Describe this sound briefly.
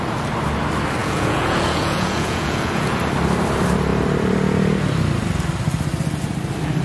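Street traffic noise: a steady rumble of passing vehicles.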